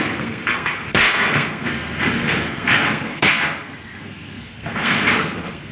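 Corrugated galvanized iron roofing sheet being shifted into place on steel pipe purlins: rustling scrapes of the metal sheet, with two sharp metal knocks a little over two seconds apart.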